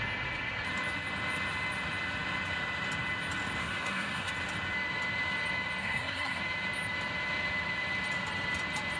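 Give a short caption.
Tractor and Grimme potato planter running in the field: a loud, steady mechanical drone with rattling and a high whine. The sound changes abruptly a few times, with two brief dropouts, where the footage is cut.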